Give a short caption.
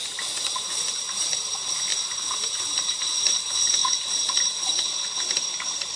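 Electric drip coffee maker brewing: a steady hiss of steam with fine crackling and bubbling as hot coffee drips into the glass carafe.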